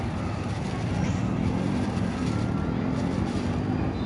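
Low rumble of a passing motor vehicle, swelling through the middle and easing near the end, with a few faint short bird chirps over it.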